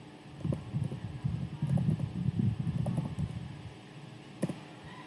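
Typing on a computer keyboard: a quick run of soft key taps lasting about three seconds, then a single sharper tap about a second later.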